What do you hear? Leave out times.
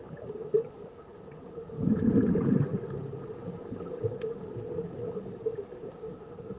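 Scuba diver breathing through a regulator underwater.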